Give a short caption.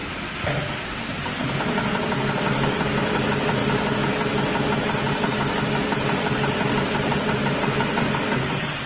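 Industrial automatic pattern sewing machine running, stitching at a fast, even rate while its clamp frame carries the work under the needle.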